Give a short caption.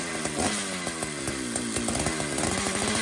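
Jonsered Super 920 two-stroke chainsaw running with its bar and chain off.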